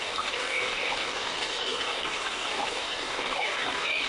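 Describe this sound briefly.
Steady sound of a trickling stream of water.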